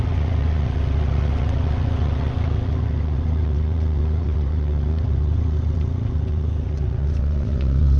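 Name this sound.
car engine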